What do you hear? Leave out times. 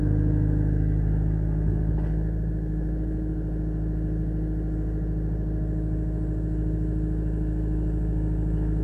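A steady low engine drone, as of a motor running at a constant idle.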